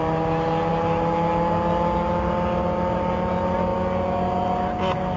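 Two drag-racing cars at full throttle on a quarter-mile run. Their engine notes climb slowly in pitch as they pull away down the strip, with a brief dip about four and a half seconds in.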